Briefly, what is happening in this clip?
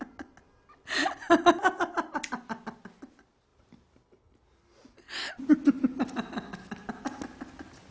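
Laughter in several bouts of quick pulsed ha-ha sounds.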